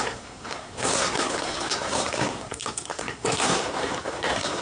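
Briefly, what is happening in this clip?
A crinkly potato chip bag rustling in a string of short bursts as a hand reaches in and handles it, with some crunching of the chips.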